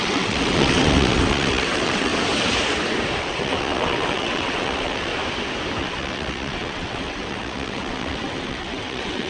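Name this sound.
ocean surf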